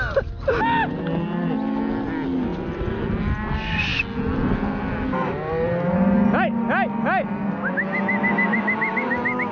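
A herd of beef cows and calves mooing and bawling over one another as they are driven uphill, many calls overlapping, thickest in the second half. Near the end a quick string of short high chirps runs over the herd.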